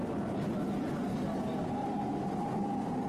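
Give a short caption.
A Keikyū Line train running out of the station past the platform, giving a steady rumble of wheels on rail.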